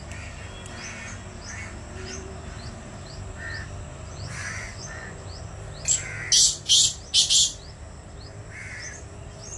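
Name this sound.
black francolin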